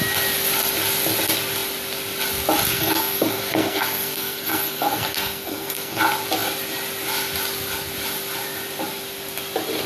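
Wooden spatula stirring sautéed onions and curry leaf powder in a nonstick kadai, with irregular scraping strokes against the pan, busiest in the middle, over light sizzling.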